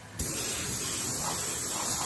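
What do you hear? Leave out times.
HVLP spray gun hissing steadily as it sprays red paint.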